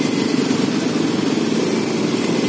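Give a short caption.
Motorcycle engine running at low speed while creeping through jammed traffic, mixed with the engines of the cars, trucks and buses alongside.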